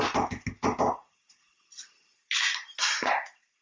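An ink pad dabbed repeatedly onto a clear stamp mounted on an acrylic block: a quick run of soft taps in the first second. A little past halfway, a short cough in two bursts.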